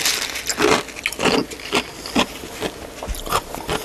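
Small fountain-drink ice crystals being crunched between the teeth, with a string of irregular crisp crunches.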